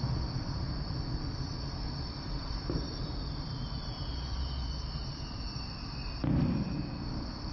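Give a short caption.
Aerial fireworks bursting: a few widely spaced booms.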